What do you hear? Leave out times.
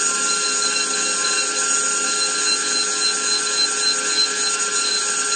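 Dremel rotary tool running at a steady whine as its bit grinds window openings into the plastic model hull.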